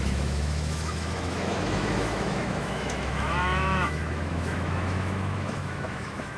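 A low, steady rumble under a short, wavering farm-animal call about three seconds in.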